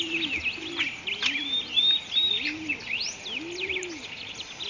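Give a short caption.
Birdsong: small birds chirping and trilling quickly and continuously.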